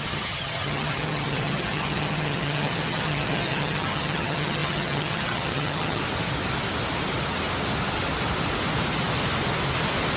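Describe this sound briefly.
Strong wind and heavy rain of a hurricane: a steady rushing noise with a low rumble of wind on the microphone.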